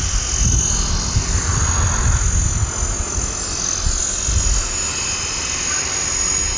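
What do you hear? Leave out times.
Radio-controlled model helicopter in flight, its motor and rotors giving a steady high-pitched whine, with wind buffeting the microphone.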